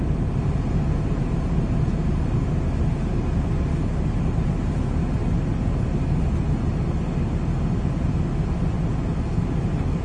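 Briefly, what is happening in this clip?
Boeing 787-9 passenger cabin in flight: a steady drone of engine and airflow noise, heaviest in the low rumble, with faint steady tones above it.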